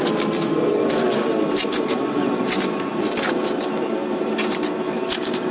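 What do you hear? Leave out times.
Small hand hoe striking and scraping loose garden soil, irregular sharp clicks and scrapes.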